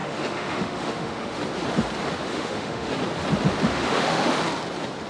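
Rushing white water of river rapids: a steady roar of noise that swells a little from about three to five seconds in.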